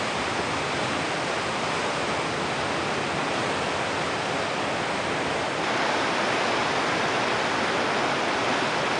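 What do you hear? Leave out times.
Ocean surf washing against a rocky, pebbly shore: a steady rushing noise with no distinct breaks, whose level changes abruptly several times.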